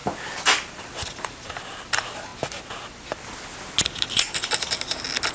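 Light clicks and taps of small hand-handling noises, scattered at first and then a quick run of clicks about three and a half seconds in.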